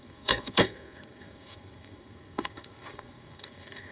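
Two sharp clicks from a pair of craft scissors about a third of a second apart, then two faint clicks a couple of seconds later.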